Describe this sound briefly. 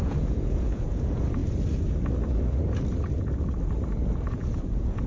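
Small motorboat running at speed through choppy water: steady, heavy wind noise on the microphone over water rushing and splashing along the hull.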